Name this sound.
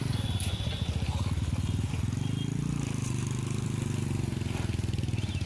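motorcycle engine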